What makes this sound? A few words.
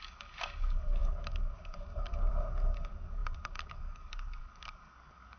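wind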